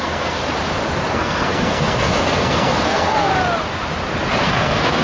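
Sea surf washing in with wind buffeting the microphone; the wash swells louder twice.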